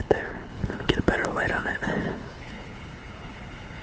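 A man whispering a few words, with a few sharp clicks in the first second or so.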